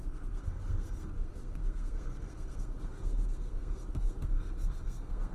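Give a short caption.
Plastic stylus of a graphics tablet scratching and tapping across the tablet surface in short irregular strokes while a figure is drawn, over a faint low hum.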